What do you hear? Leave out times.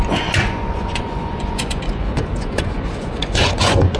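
Clinking and clattering of hand tools and metal parts being handled, in three bursts of sharp knocks.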